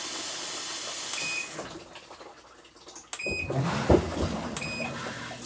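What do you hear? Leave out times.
Whirlpool Cabrio top-load washer running its diagnostic tests: water hissing into the tub.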